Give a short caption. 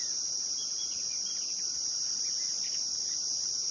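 Steady, high-pitched chorus of insects trilling without a break, with a few faint bird chirps beneath it.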